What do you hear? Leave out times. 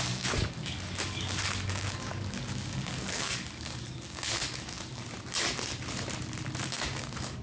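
Clear plastic garment packaging crinkling and rustling as it is handled, with several sharp louder crackles, over a low steady hum.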